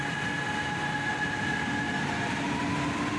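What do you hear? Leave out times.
Chennai Metro train pulling out of the station, its electric whine rising in pitch as it gathers speed over a steady rumble of wheels on rail.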